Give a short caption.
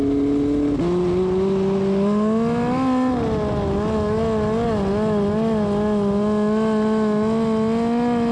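Midget race car engine at racing speed, heard close from the car itself.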